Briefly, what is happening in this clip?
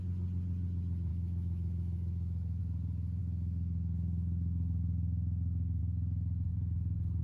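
Ford EF Falcon's engine starting: the last of the starter cranking.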